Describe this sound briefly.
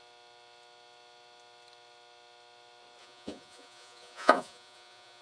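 Steady electrical mains hum.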